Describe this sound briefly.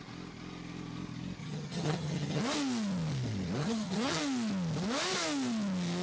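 A 2005 Yamaha YZF-R1's inline-four, fitted with an aftermarket exhaust and cam, idling steadily.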